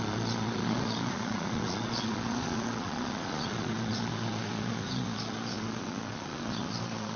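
A steady mechanical hum from a running motor, with brief high bird chirps scattered through it every second or so.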